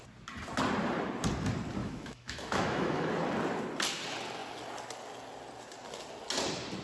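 Small plastic toy skateboard rolling on concrete with a steady rough rumble, broken by about five hard knocks and thuds as the board is popped, lands and hits a ledge, the heaviest about a second in.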